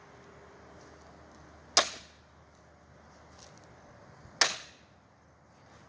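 A long blade chopping through bamboo stalks twice, about two and a half seconds apart, each cut a sharp crack that dies away quickly.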